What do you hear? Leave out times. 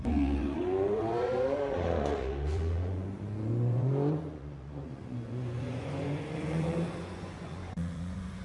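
Sports car engines accelerating hard, each revving up through several quick gear changes, one car after another.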